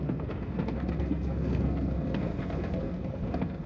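Tyres of a 2000 Chevrolet Silverado on 33-inch tyres crunching over a rough gravel road, with scattered sharp clicks of stones, heard from inside the cab. The steady engine drone fades away at the start.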